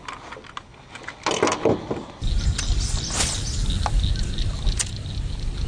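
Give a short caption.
A few small handling clicks.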